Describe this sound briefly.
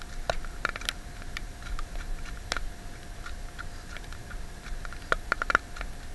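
Raindrops striking a small camera's housing in heavy rain.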